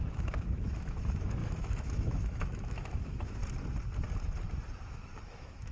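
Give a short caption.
Enduro mountain bike ridden down a rough trail: tyres on dirt and stones with frequent rattles and knocks from the bike, and wind buffeting the microphone.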